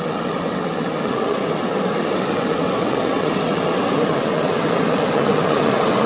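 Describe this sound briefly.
Diesel tipper truck driving past on a dirt site: engine and tyre noise build steadily, peak.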